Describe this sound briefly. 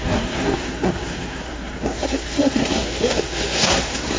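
Rustling and crinkling of large woven sacks and cardboard cartons being handled as cartons are packed into the sacks.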